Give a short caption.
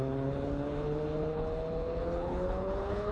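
Kawasaki Ninja 1000's inline-four engine pulling up through the revs under acceleration.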